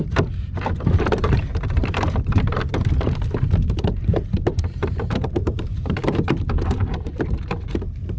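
Rapid, irregular tapping and knocking on the plastic deck of a fishing kayak as freshly caught mackerel are handled, over a low wind rumble on the microphone.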